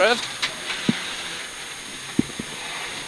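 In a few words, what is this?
car engine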